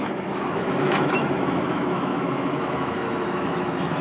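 Semi-truck engine running steadily with tyre and road noise heard from inside the cab, as the truck comes up on a red light.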